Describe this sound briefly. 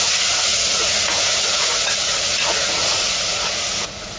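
Broken wheat frying with cashews and raisins in a pressure cooker pan, sizzling steadily while a slotted steel spoon stirs and scrapes through it, with light clicks of the spoon against the pan.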